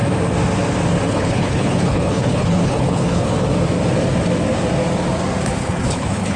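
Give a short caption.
A steady mechanical hum with a low drone, unchanging throughout.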